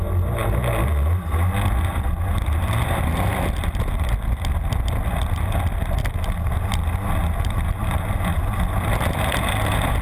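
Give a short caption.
Snowmobile engine running under load, loud and steady, with the track churning over dirt, heard close from a camera mounted on the sled's rear.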